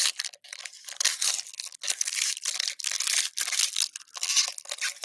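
Trading card pack's foil wrapper being crinkled and torn open by hand: a dense run of crackling rustles with short breaks.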